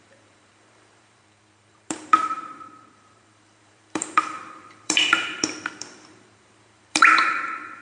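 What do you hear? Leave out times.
Single water drops plinking into water at irregular intervals, each with a short ringing pitch.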